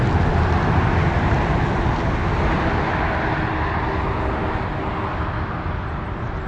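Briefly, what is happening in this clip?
Road traffic.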